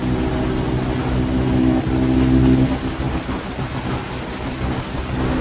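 Jawa motorcycle's single-cylinder engine running at a steady cruising speed, with wind and road noise rushing over the microphone. About two and a half seconds in, the engine note fades back and the rush of wind and road noise takes over.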